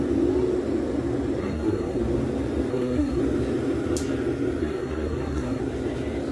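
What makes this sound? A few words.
electric kettle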